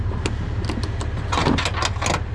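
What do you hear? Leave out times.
Truck engine idling steadily under the clicks, knocks and rattles of bungee-cord hooks and a magnetic tow light bar being unhooked.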